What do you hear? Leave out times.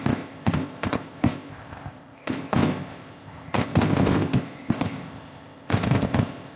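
Aerial firework shells launching and bursting in rapid succession in a grand finale: a dense, continuous barrage of bangs.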